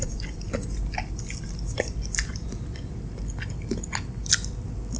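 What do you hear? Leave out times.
Close-miked chewing of creamy pasta with chicken: wet mouth clicks and smacks throughout.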